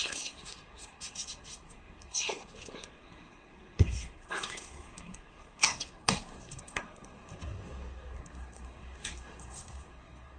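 A plastic floor-cleaner bottle and plastic mop bucket being handled: scattered light clicks and knocks, with sharper knocks about three and a half and six seconds in, over a faint low hum.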